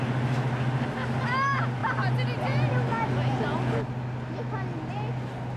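Class 55 Deltic locomotive's Napier Deltic two-stroke diesel engines running with a steady low drone as it moves through a level crossing.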